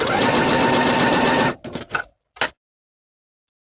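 Home sewing machine stitching a dart at a steady speed for nearly two seconds, then stopping, followed by a few short clicks.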